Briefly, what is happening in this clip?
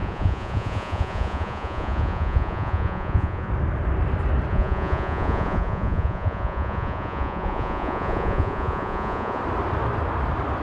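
Airbus A350-1000's two Rolls-Royce Trent XWB-97 turbofans at take-off thrust: a steady, loud jet roar with a deep rumble as the airliner accelerates down the runway toward rotation.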